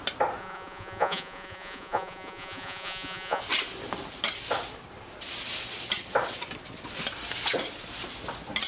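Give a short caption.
Butter, burger buns and egg patties sizzling on a flat steel griddle, with repeated sharp clicks and scrapes of metal spatulas against the griddle.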